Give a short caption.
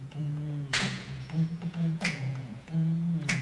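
A human beatbox: a hummed, pulsing vocal bass line.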